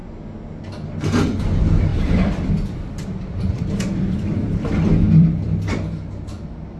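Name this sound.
elevator door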